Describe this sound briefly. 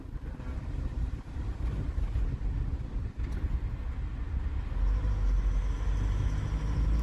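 Road noise inside the cab of a moving van or truck.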